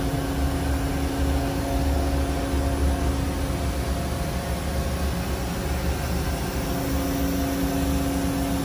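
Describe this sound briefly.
Steady hum of machine-shop machinery running.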